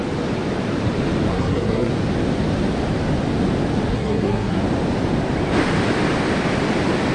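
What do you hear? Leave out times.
Ocean surf breaking, a steady rush of noise with wind on the microphone.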